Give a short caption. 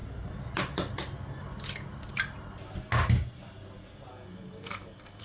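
Kitchen handling sounds during cake preparation: a string of sharp knocks and clinks as eggs are cracked into a wooden bowl and glass storage jars and a measuring glass are lifted and set down on the countertop, with a few short scrapes between them.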